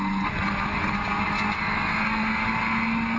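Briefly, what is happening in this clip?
Peugeot 306 Group A rally car's engine at racing pace, heard from inside the cabin, its revs held high for long stretches with brief dips at gear changes.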